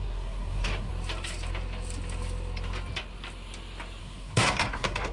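JCB 3DX backhoe loader's diesel engine running steadily under load, with a steady whine over it, while clods of soil and stones clatter from the bucket into the steel tipper body. Near the end, a loud burst of knocks and scraping as the bucket strikes back into the stony ground.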